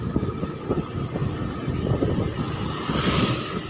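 Motorcycle running along at steady road speed, its engine hum mixed with wind buffeting the microphone. A short hiss swells and fades about three seconds in.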